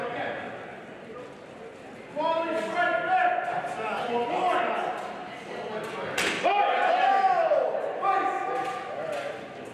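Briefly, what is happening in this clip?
Voices calling out and echoing in a large hall during a steel longsword bout.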